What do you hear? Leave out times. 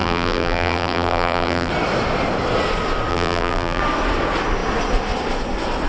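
Jet airliner engines passing close by: a loud roar with a turbine whine that glides down in pitch as the aircraft goes past.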